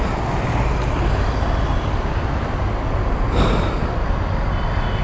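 Steady street traffic and road noise with a heavy low rumble, and a short sharp hiss about three and a half seconds in.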